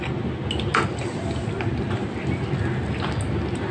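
A single sharp click about a second in, over a steady low rumble, as a bowl is worked over the rim of a pan of simmering broth; near the end, egg-coated chicken and prawns slide from the bowl into the broth.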